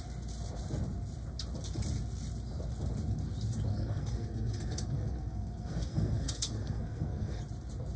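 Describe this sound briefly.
Cabin noise of a Tokaido Shinkansen train running: a steady low rumble, with a few sharp clicks and rattles.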